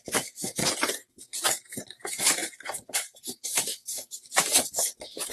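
Sheet of letter paper rustling and crinkling under the fingers as a folded flap of a paper airplane is tucked in under the other layers: faint, irregular short rustles.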